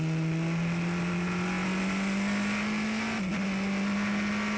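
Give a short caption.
Praga R1T racing prototype's engine at racing speed, heard from the cockpit.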